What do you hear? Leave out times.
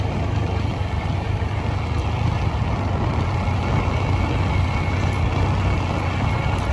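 Steady low rumble of a running motor vehicle, continuous and unbroken.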